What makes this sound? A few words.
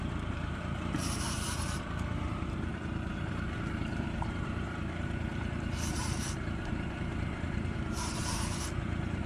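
fishing reel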